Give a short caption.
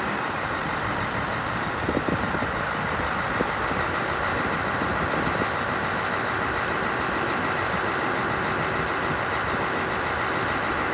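Scania R164's V8 diesel engine running with the hooklift's hydraulics working as the hook arm folds down to its stowed position, a steady whine over the engine sound.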